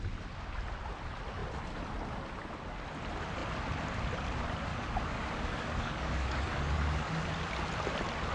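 Steady rushing of a shallow river flowing past.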